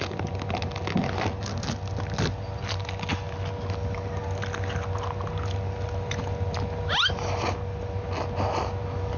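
Dried seaweed sheets crunching as two children bite and chew them: scattered crackly crunches over a faint steady hum. About seven seconds in, a brief rising squeak is the loudest sound.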